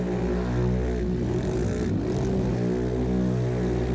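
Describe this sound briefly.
Can-Am Renegade XMR 1000R ATV's V-twin engine idling.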